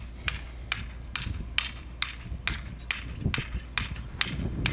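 Hammer driving a marker stake into the ground: about a dozen sharp, even strikes, a little over two a second.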